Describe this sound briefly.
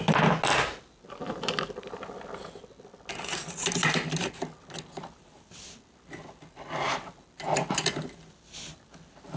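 Steel parts of a Gamo Shadow 1000 break-barrel air rifle being handled and fitted together: irregular metallic clicks, knocks and scrapes, with short pauses between.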